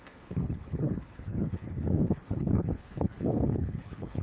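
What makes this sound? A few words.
wind noise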